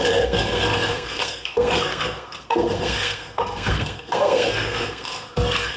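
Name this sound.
spatula stirring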